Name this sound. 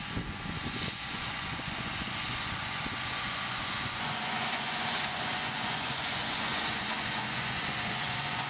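tractor engine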